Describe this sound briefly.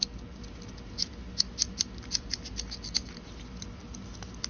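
Small, sharp metallic clicks and ticks in several bursts from a Mitutoyo No. 1507 dial indicator being worked by hand, its lifting lever and spindle moving through their travel.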